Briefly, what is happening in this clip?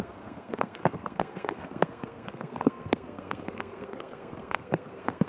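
Rain falling.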